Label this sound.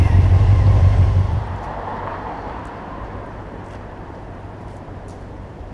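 motorcycle engine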